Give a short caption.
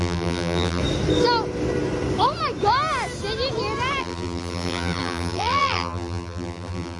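Metra commuter train of stainless bilevel coaches rolling past along the platform, a loud continuous rumble.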